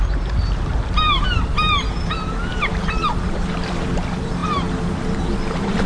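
Seabirds calling: a quick run of short, curved squawking calls about one and a half seconds in, with a few scattered calls after, over a low steady hum.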